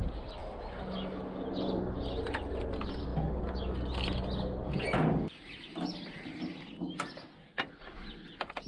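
UTB Universal 650 tractor's four-cylinder diesel engine idling steadily, then shut off about four and a half seconds in with a brief loud shudder as it dies. Afterwards birds chirp and there are a few sharp clicks.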